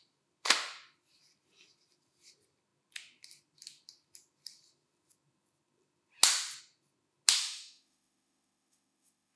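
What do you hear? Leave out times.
Sharp plastic clicks from an old National EZ7410 cordless screwdriver as its folding grip and switch are worked.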